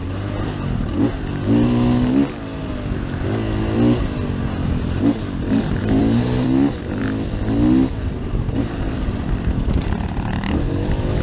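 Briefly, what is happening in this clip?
KTM enduro dirt bike's engine heard from on board, revving up and dropping back again and again as it is ridden over rough trail, with wind rush on the microphone.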